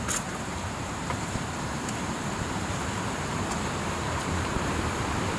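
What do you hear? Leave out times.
Rushing water of a stream running high with runoff, a steady noise that grows louder.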